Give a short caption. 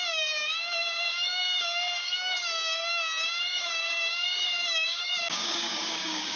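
Electric hand planer running across a wooden tabletop with a wavering whine.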